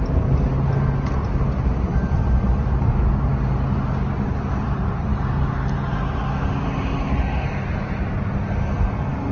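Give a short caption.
Car engine and tyre noise from inside a moving car's cabin, a steady low hum whose pitch shifts with speed.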